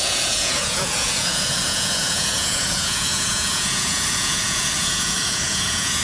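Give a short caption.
Oxy-acetylene brazing torch flame hissing steadily while a copper refrigerant line is brazed to the condenser's service valve.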